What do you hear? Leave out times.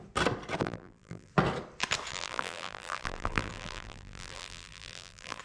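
Handling noise of a cardboard box being opened on a desk: irregular thunks, rubs and scrapes of cardboard flaps and of a soft fabric case being slid out and set down.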